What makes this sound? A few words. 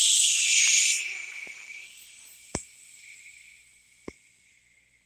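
hiss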